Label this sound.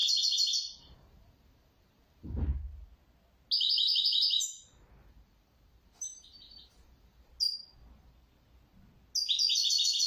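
goldfinch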